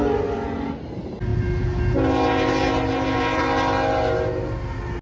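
A VIA Rail P42 passenger locomotive's horn chord sounding as it passes, dropping in pitch and ending about half a second in. After a cut, a CN freight locomotive's horn blows one long steady chord for about three seconds over the train's rumble. Near the end a sudden cut brings a louder low rumble.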